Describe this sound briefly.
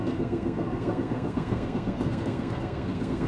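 Electric commuter train running along the track, heard from inside the carriage: a steady low rumble with scattered clacks of the wheels over rail joints.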